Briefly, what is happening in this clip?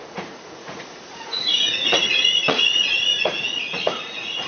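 R42 subway train pulling out: its wheels clack irregularly over the rail joints.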